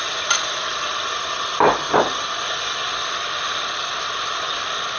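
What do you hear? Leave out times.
Canned tuna frying in hot oil in a stainless steel saucepan, sizzling steadily as it is stirred with a wooden spoon.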